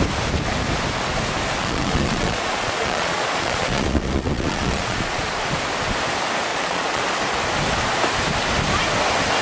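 Whitewater rapids rushing steadily, a dense even wash of noise, with wind rumbling on the microphone.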